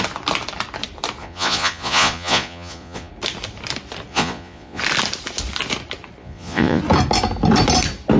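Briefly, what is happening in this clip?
Clear plastic vacuum-pack bag crinkling and rustling in repeated bursts as it is handled and opened.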